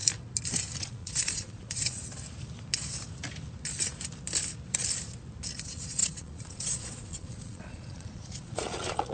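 Metal tongs scraping and clinking through cold ash and leftover charcoal in a steel fire ring: a run of short, irregular scrapes and clinks.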